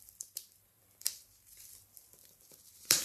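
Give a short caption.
Bubble wrap and sellotape crinkling and tearing as they are slit with a small pocket knife: a few scattered crackles.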